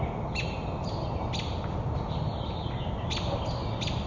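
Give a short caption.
American robin giving short, sharp chirps with its bill full of damselflies. The chirps come irregularly, many in a row, sometimes in quick runs.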